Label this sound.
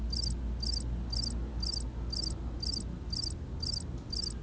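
cricket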